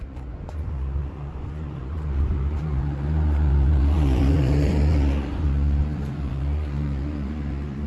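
A motor vehicle passing by off-screen: a low engine hum and tyre noise that grow louder to a peak about halfway through, then fade.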